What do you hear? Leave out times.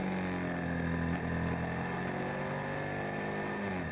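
Motorcycle engine heard from on the bike while riding mountain bends, its note repeatedly climbing as it accelerates and dropping back several times, with steady wind and road noise underneath.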